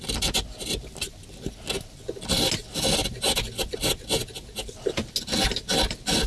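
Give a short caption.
Steel bench chisel paring and scraping the curved beech body of a hand plane.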